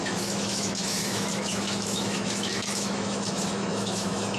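Tap water running steadily in a small bathroom during a cat's bath, over a steady low hum, with small splashes and drips.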